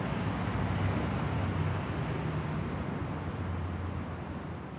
In Venice at the water side near the station in the vening - the sounds of boats and trains passing by
intternational soundscapes
ambiences and art environments